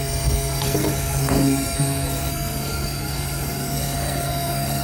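Tamagawa 200 W brushless servo motor spinning unloaded at high speed, around 8,500 rpm, on a brushless controller: a steady low hum with a thin steady whine above it, smooth and without vibration. A few light clicks from handling come in the first two seconds.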